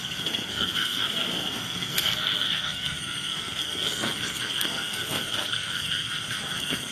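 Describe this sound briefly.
A night chorus of frogs and insects calling steadily, a dense pulsing trill. Scattered rustles and footsteps come from someone walking through grass and weeds.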